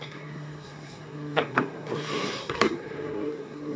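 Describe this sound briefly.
Nail gun shooting a few nails into a glued mitred hardwood picture-frame corner.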